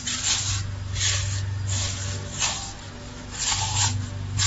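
Spatula scraping and squishing through soap batter in a plastic-lined mold: a run of soft, irregular brushing and crinkling sounds over a steady low hum.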